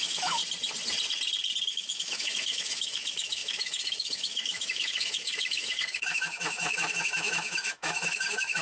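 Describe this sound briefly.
Hacksaws cutting through a wooden banjo-neck blank held in a vise.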